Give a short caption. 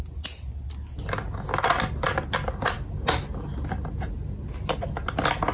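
Small curved scissors snipping plastic toy parts off a sprue, a few sharp separate snips.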